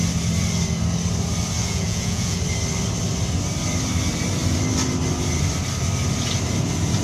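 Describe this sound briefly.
A steady engine hum with a constant high hiss over it.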